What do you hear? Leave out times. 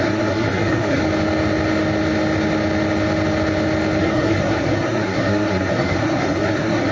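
Combine harvester running steadily while harvesting corn.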